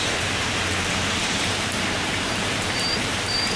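Steady rain falling on wet pavement, an even hiss, with a few faint short high chirps in the second half.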